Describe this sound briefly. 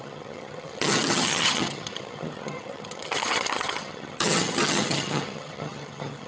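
Aerial fireworks shells bursting.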